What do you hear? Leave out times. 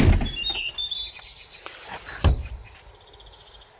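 A minivan seat being folded and shifted.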